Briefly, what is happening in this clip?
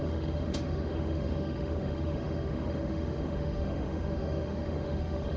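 Cabin noise of a 1999 Volvo B10L bus under way at a steady speed: the engine's drone and road rumble.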